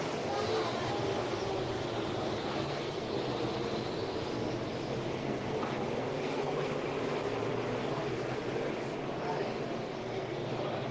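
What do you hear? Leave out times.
A field of dirt-track Modified Street race cars running at racing speed in a pack, a loud steady engine drone.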